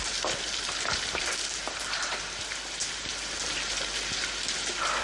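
Steady rain falling on a wet street, an even hiss with scattered louder drops and drips.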